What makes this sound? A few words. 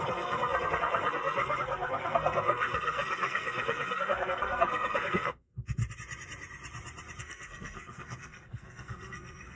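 fork and scraper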